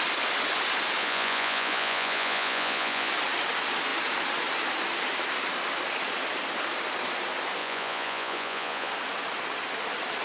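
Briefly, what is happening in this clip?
Steady rushing of water falling at a small waterfall.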